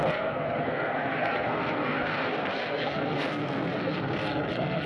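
McDonnell Douglas EF-18A Hornet's twin General Electric F404 turbofans, a loud steady jet noise from the fighter flying its display overhead.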